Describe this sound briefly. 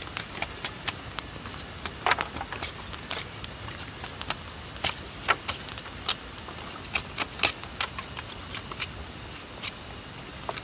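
Steady chorus of insects in the forest, a continuous high-pitched two-note drone.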